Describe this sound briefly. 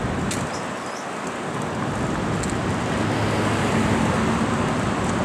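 Steady rushing wind noise over the microphone of a camera riding on a moving bicycle, mixed with the sound of city street traffic.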